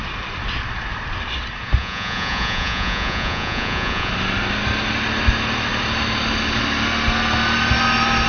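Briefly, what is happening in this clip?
ATV engine running at low speed, with a steady hum.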